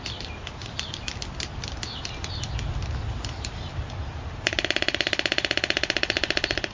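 Waved albatrosses bill-fencing in courtship, their bills clacking together in irregular sharp clicks. Just past halfway comes a rapid rattling clatter of about two seconds.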